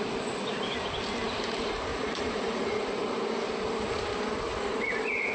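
A colony of honeybees buzzing steadily around open comb, a low continuous hum. There is one sharp click about two seconds in, and a few short high chirps near the end.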